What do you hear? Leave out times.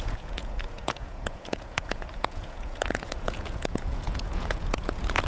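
Rain in a tornado-producing storm: for most of the stretch, many sharp raindrop taps over a deep rumble.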